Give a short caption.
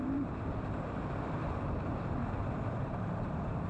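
On-board sound of a KTM SMC R supermoto's single-cylinder engine under hard acceleration. The engine note climbs and breaks off again and again as the bike is ridden at speed, over a steady rush of wind noise.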